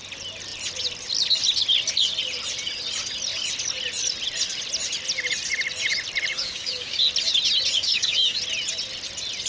morning bird chorus, Mooste
late spring bird chorus